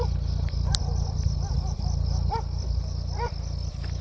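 Short arching animal calls repeat about once a second over a steady high chirring of insects and a low rumble.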